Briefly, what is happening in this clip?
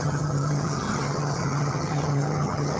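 Aircraft passing overhead.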